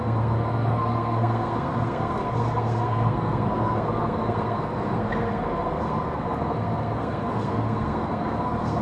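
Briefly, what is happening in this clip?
Leitner 3S gondola station machinery running as the cabin is carried slowly through the station on its tyre conveyor: a steady mechanical whir and hum with several held tones, and a low drone that comes and goes.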